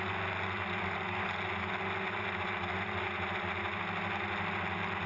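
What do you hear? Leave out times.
DJI Phantom quadcopter's electric motors and propellers buzzing loudly, heard up close from the GoPro mounted on the drone. The whine rises and falls in pitch several times as the motors change speed in flight.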